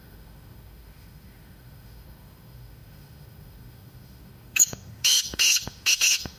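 Black francolin calling: a burst of about five loud, rapid notes lasting under two seconds, starting about four and a half seconds in, over faint chirps of other birds.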